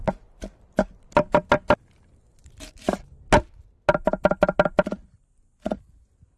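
A large cleaver-style knife chopping vegetables on a thick wooden cutting board. Separate chops come first, then a quick run of about eight strikes in a second. Many knocks carry a short ring.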